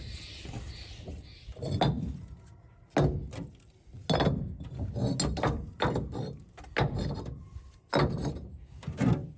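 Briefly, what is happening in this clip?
Hollow-cored clay bricks being set down one after another onto a stack on a pickup truck's bed liner: a string of irregular hard knocks and clunks, often coming in pairs.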